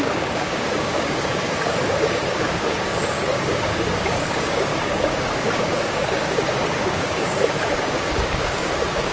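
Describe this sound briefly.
Steady rushing of running water.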